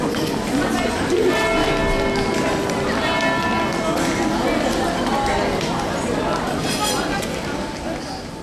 Bayonne, devant la cathedrale
Bayonne, cathédrale, cathedral, terrasse